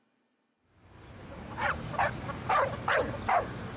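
A dog barking several times in quick succession, the barks growing louder toward the end, over a low background hum that fades in after about a second of silence.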